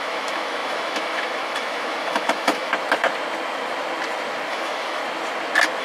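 Small sharp clicks and taps of hands and a screw working at a plastic speaker mounting in the cab's roof headliner: a quick run of about five clicks a few seconds in, then a few more near the end, over a steady low hiss.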